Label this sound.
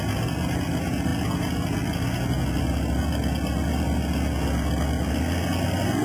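car engine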